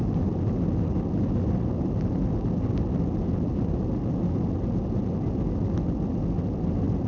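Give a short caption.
Airbus A320-200 jet engines and airflow heard from inside the cabin during the takeoff roll.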